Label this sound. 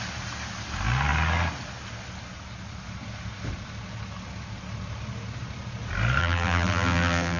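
4WD engine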